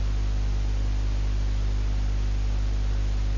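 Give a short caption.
Steady low electrical hum with a faint hiss underneath, unchanging throughout: background noise of the recording, with no other sound.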